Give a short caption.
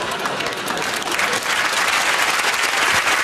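Studio audience applauding, breaking out suddenly and going on steadily.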